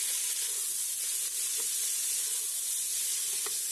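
Mixed vegetables sizzling in hot oil in an open pressure cooker, a steady high hiss, with a few light knocks of a wooden spatula stirring them against the pot.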